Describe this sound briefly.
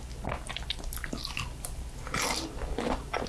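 Portuguese egg tarts (pastel de nata) being eaten: the flaky pastry crust crunches and crackles with each bite, between stretches of chewing, with a few louder crunchy bites.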